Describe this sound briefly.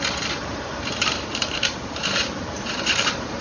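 Dubl Duck Goldedge straight razor scraping through one day's stubble on a lathered chin and lip.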